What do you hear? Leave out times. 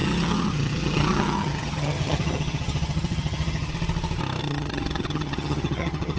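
Small youth dirt bike's single-cylinder engine running as the bike rides up.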